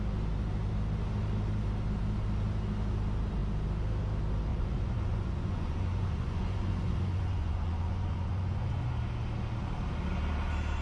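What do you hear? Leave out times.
Piston engine and propeller of a light single-engine airplane droning steadily, heard inside the cockpit during approach and landing.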